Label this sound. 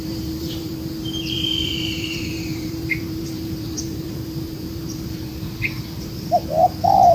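birds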